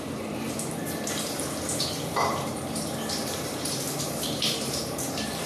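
Water spraying from a handheld shower head onto a baby monkey's wet fur and a plastic toilet lid, a steady hissing patter with dripping. A short, sharper sound stands out about two seconds in.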